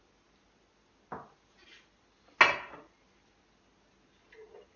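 Kitchen dishes handled on a counter: a dull knock about a second in, then a louder, sharp clink with a short ring a little over a second later, and a few faint small clinks near the end.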